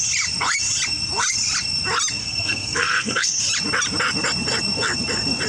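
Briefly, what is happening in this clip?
Long-tailed macaques calling: a rapid series of short, high screeches and squeals with sliding pitch over a steady high-pitched drone.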